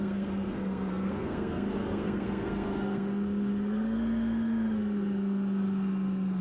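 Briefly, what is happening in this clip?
6.0-litre LS V8 engine in a Yamaha WaveRunner FZR jet ski running under way. Its note steps up in pitch several times as the throttle opens.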